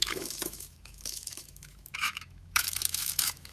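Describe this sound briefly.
Snap-off utility-knife blade scraping and carving a bar of soap, its hard glittery coating crackling and flaking off under the blade. Many quick crisp strokes follow one another, with a couple of brief pauses.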